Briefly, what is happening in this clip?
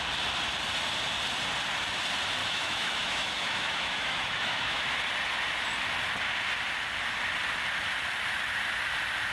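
Ultras Burst wire-pull smoke grenade burning, giving off a steady hissing rush as it vents smoke.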